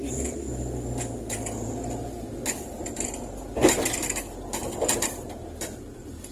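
Fiat 147 race car's engine running low and steady, heard from inside the bare cabin as the car moves off. Sharp clicks and clunks rattle over it several times, the loudest about three and a half seconds in.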